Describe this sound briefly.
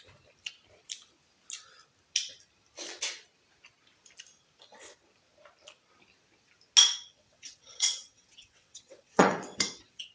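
Close-up eating sounds: chewing and smacking of rice and chicken curry eaten by hand, with scattered soft clicks.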